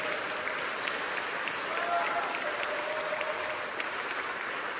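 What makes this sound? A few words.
applause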